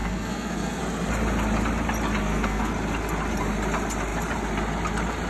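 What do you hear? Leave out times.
Bulldozer's diesel engine running steadily.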